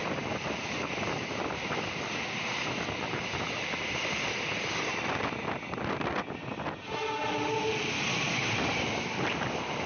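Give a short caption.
A train horn sounds two short blasts.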